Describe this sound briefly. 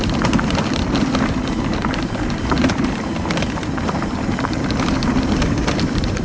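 High-speed mobility scooter riding over rough asphalt: a steady rumble from the wheels and frame, with many small clicks and rattles throughout.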